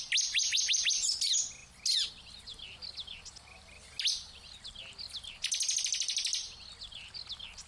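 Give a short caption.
Songbird singing in rapid-fire 'tembakan rapat' style.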